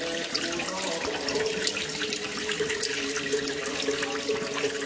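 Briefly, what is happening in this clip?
Mountain spring water trickling steadily from a rock face into a shallow pool. Underneath, long held pitched notes, in the manner of Buddhist chanting, change pitch now and then.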